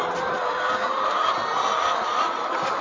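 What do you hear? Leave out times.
A large flock of brown laying hens clucking and calling together in a dense, steady chatter of many overlapping voices.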